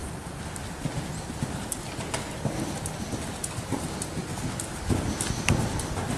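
Hooves of a five-year-old Thoroughbred cantering on sand arena footing: a run of soft, dull thuds that grow louder about four and a half seconds in as the horse comes nearer.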